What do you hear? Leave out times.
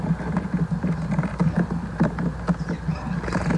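House sparrows pecking at food on a plate, making quick, irregular tapping clicks, with a low hum underneath.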